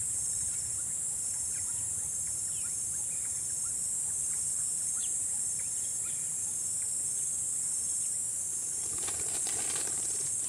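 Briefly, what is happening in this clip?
Steady insect chorus, a continuous high-pitched buzz, with a few short chirps scattered through it.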